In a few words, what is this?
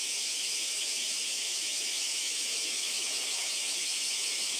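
cicadas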